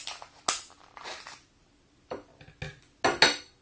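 Kitchen scissors snipping through a cooked lobster tail's shell, then the shell cracked and pulled apart by hand. A series of sharp crunching snaps, about half a dozen, with the loudest at the start and near the end.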